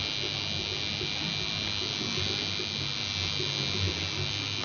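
Coil tattoo machine buzzing steadily while tattooing skin.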